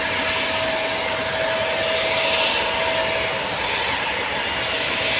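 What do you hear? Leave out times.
Embraer E175 airliner's twin turbofan engines running as it moves along the runway for departure: a steady whine over an even rushing noise.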